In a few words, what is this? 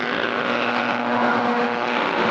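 ship horn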